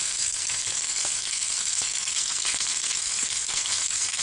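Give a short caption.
Hot oil sizzling steadily in a frying pan as sliced king oyster mushrooms are laid into it, with a fine crackle of small pops throughout.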